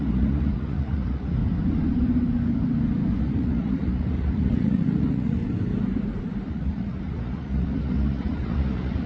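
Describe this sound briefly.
Steady city road traffic: car and truck engines running with a constant low rumble.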